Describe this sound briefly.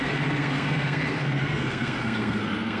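Class 55 Deltic locomotive's twin Napier Deltic two-stroke opposed-piston diesel engines running under way, heard close up from the cab side.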